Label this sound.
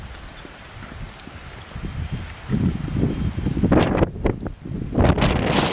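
horse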